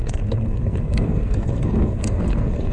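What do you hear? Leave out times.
A Specialized Enduro Comp mountain bike descending a dirt and gravel trail at speed: wind buffets the on-bike camera's microphone with a steady rumble, and the knobby tyres roll over loose stones amid frequent clicks and rattles from the bike.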